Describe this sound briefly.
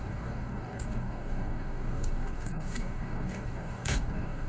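Gloved hands handling trading cards and their box on a table.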